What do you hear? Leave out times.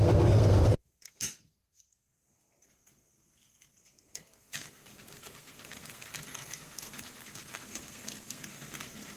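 HO scale model freight train rolling along its track: a steady low electric-motor hum with many small, light clicks of the wheels over the rail joints.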